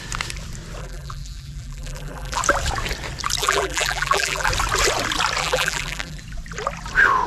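Shallow water splashing and sloshing around hands held in it as a caught yellowtail kingfish is released, busiest through the middle, over a steady low rumble.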